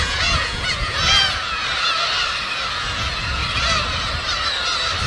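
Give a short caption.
A colony of black-tailed gulls calling, many calls overlapping without pause.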